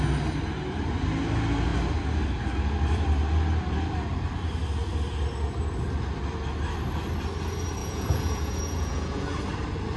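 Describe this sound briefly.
Garbage truck engine running.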